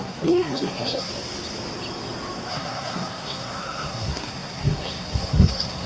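Steady, high-pitched drone of insects, such as crickets or cicadas, with a few faint low thumps near the end.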